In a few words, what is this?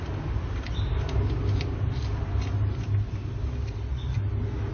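rumble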